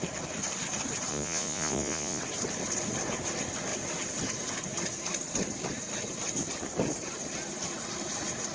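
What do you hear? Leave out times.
Rescue helicopter running on the ground: a steady high turbine whine over a broad, even rushing noise, with a few light knocks.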